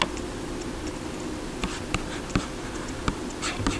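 Computer mouse clicks and handling on a desk, one sharp click near the start and several softer clicks and rubbing sounds after it, over a steady low hum.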